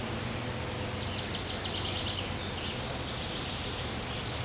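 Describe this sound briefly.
Steady outdoor hiss of wind and rustling foliage.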